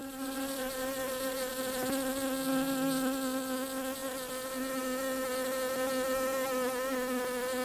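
Honeybees buzzing in a steady, low hum that fades in at the start.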